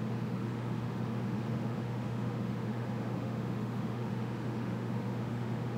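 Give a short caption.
Steady low hum with a faint hiss, unchanging throughout: room tone.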